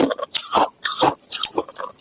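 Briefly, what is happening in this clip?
Thick freezer frost crunching as it is bitten and chewed, in many sharp, irregular crunches with short gaps between, mixed with the crunch of gloved hands scooping the packed frost.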